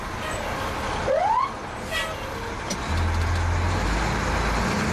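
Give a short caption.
Fire engine siren heard from inside the cab: three long wails, each rising quickly and falling slowly.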